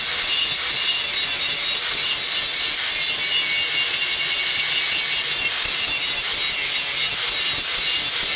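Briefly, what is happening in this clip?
Handheld angle grinder running continuously with an abrasive disc pressed against the steel of an axe head: a steady, high grinding hiss as the disc grinds the metal.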